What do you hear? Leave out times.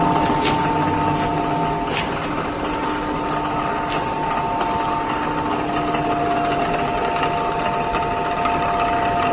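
PM-200 milling machine with a 3 HP motor running while drilling a hole in steel plate: a steady mechanical hum with several whining tones that break off and come back, and scattered sharp ticks.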